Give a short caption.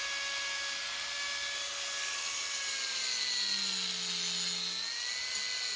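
Electric angle grinder with a Manpa arm attachment, its small disc grinding into wood. The motor's whine sags in pitch as the disc is pressed into the wood and climbs back as it eases off.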